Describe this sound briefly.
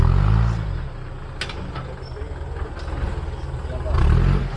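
Off-road 4x4's engine revving in repeated bursts as it climbs a muddy, log-strewn track, each burst rising and falling in pitch.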